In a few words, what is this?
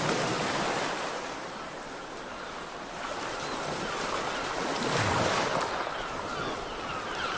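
sea waves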